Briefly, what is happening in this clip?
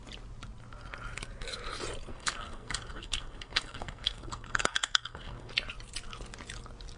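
Close-miked eating of cooked spicy crabs: crab shells cracking and crunching as they are pulled apart and bitten, with chewing between. There are many sharp cracks, uneven and irregular.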